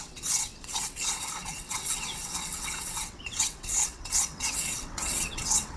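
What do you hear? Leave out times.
Steel palette knife scraping and smearing a sticky paste of pigment, gum arabic and honey across a slab in repeated strokes, grinding the pigment finer as the paint is mulled.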